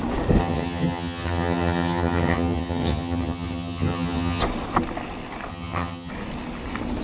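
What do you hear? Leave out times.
Mountain bike rolling down a dirt trail: steady tyre noise and wind on the microphone.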